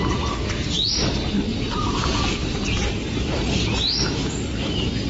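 A bird calling twice, each a short, quickly rising high chirp, about three seconds apart.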